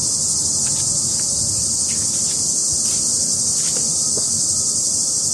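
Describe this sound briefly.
A steady, high-pitched chorus of insects shrilling without a break.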